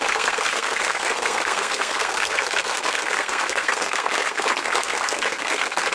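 Crowd applause: many hands clapping densely and steadily.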